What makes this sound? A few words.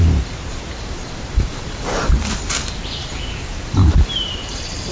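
pig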